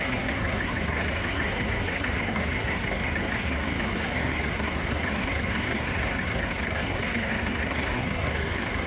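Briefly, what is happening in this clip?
Level crossing warning bell ringing fast and without a break while the barriers are down, with a low engine idling underneath.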